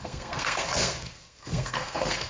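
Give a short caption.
English bulldog ripping and chewing a cardboard box: irregular tearing, crunching and scraping of corrugated cardboard, mixed with the dog's own vocal noises.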